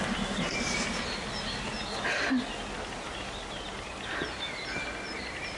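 Outdoor ambience with small birds chirping: from about halfway through, a high call repeats about three times a second. A short, louder call or cry comes about two seconds in.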